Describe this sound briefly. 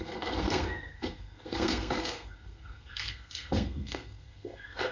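Irregular knocks, clinks and scrapes of hard parts being handled and moved about.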